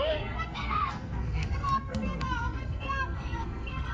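Several high children's voices cheering and calling out over one another, as young softball players do from the dugout while a batter waits for the pitch.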